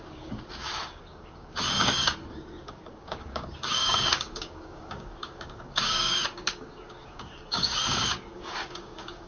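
Cordless power screwdriver spinning screws out of a metal chassis in four short whirring runs of about half a second each, roughly two seconds apart. Light clicks of handling come between the runs.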